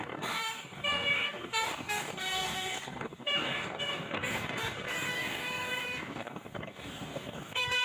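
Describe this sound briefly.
Basuri telolet horn on a tour bus playing a quick tune of pitched toots, note after note with a few short gaps, over engine and road noise.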